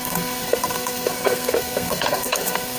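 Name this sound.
hand tools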